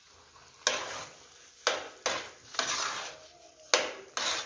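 A long metal spoon stirring and scraping thick jiló and cassava-flour mash in an aluminium pot, in about six separate strokes beginning about a second in.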